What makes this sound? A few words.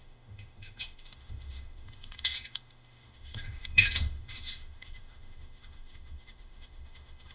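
screws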